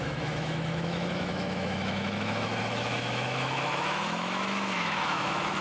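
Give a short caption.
2008 Ford F-350's 6.4L Powerstroke V8 diesel with its DPF deleted, running steadily.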